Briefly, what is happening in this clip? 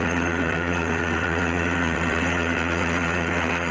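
Borewell drilling rig running with a loud, steady drone and a constant low hum that does not change.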